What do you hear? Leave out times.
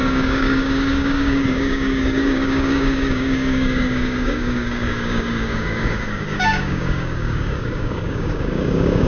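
KTM motorcycle engine under way over a steady low rush of wind.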